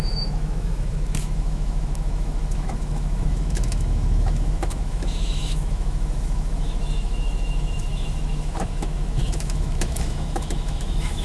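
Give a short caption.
Steady low rumble of road traffic and idling car engines in slow, jammed city traffic.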